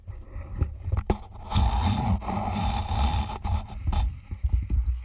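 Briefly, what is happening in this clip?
Folding pruning handsaw cutting ash branches.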